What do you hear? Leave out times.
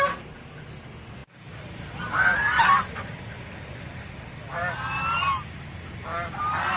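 White domestic geese honking in bouts of repeated calls.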